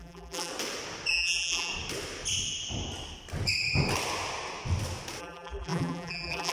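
A squash rally: the ball struck by rackets and off the court walls in a string of sharp hits, with shoes squeaking on the court floor in short high squeals between them.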